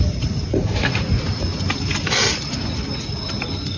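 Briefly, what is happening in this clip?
Hands picking through a wet mesh net trap full of river shrimp: scattered light rustles, crackles and small wet clicks.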